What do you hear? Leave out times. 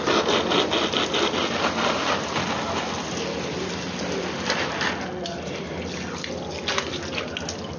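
Water spray showering potted plants, many drops hitting leaves, pots and the tiled floor.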